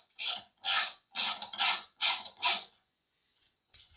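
A hand tool working a tight tuner screw on an acoustic guitar headstock: seven short rasping strokes, about two a second, followed by a couple of small clicks near the end.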